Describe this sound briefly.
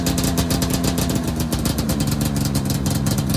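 Ski-Doo MXZ 800 snowmobile's two-stroke twin engine running with a steady note.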